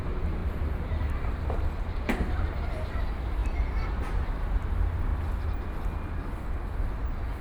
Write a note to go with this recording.
Walking through the park, Environmental sounds, Traffic Sound, Tourist, Clammy cloudy, Binaural recordings, Zoom H4n+ Soundman OKM II